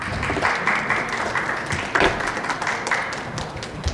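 Audience applauding, dying away near the end, with one louder clap about two seconds in.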